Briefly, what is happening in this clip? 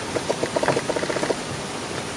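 Small hand screwdriver turning screws into a Sony Vaio laptop's base: faint scratchy ticking with several sharp clicks of the tip against the screw heads and case.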